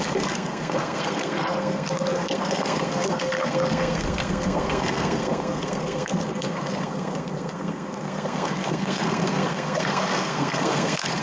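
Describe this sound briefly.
Kayak paddle strokes and rippling river water: steady riffle noise, scattered splashes from the paddle, and gusts of wind buffeting the microphone.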